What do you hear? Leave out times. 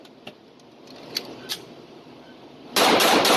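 Arex Rex Alpha 9mm pistol firing: a quick pair of shots.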